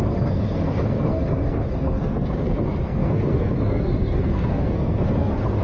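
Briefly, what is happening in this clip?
Wind buffeting the microphone over the steady rumble of a roller coaster train running along its track.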